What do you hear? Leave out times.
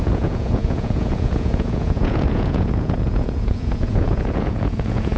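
Drone's motors and propellers running steadily, heard through wind rushing over its onboard camera microphone, with a faint low hum under the rush.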